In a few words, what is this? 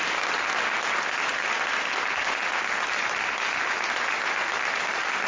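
audience applause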